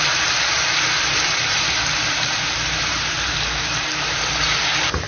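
Batter-coated potato pieces sizzling in hot frying oil, a steady dense hiss as more pieces are dropped into the pan; the sizzle cuts off abruptly near the end.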